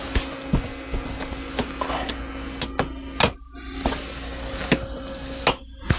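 Plastic push-in retaining clips on a car's under-panel and inner fender liner being pried out with a flathead screwdriver: scattered light clicks and snaps, the sharpest about halfway through and again near the end.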